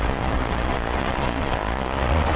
Tiergarten, Βερολίνο, Γερμανία - 13 days before the world-listening-day 2013
sex-workers in trouble../ dogs&motors&etc. / siren-doppler-effect (independent event* from the latter)/[XY-recording-mic. In a second-floor-room with an open-window]